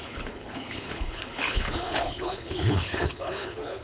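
A crated dog making a few short, faint vocal noises, with some soft low knocks.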